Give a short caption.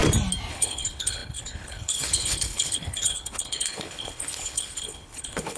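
Wind chimes ringing, with light high metallic tinkling that keeps sounding throughout.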